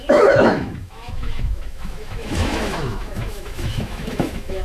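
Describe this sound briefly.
An elderly person coughing.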